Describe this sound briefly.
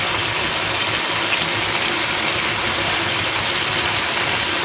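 Chicken pieces sizzling steadily in a frying pan as they cook in a sticky sauce glaze.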